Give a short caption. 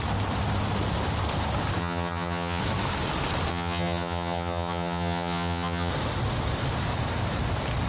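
Steady road traffic on a wet, slushy road: car engines running with the hiss of tyres through water.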